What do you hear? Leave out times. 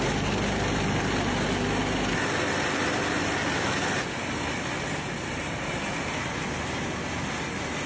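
Matchstick factory machinery running: a steady mechanical din from the vibrating sieve tray and cleated conveyor carrying wooden match splints.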